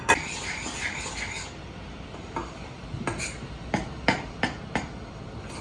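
A hand-held mesh flour sieve taps twice on a glass mixing bowl, then flour is shaken through it with a soft hiss. From about halfway on, a utensil stirring the cake mixture clinks against the glass bowl, about seven light clinks, unevenly spaced.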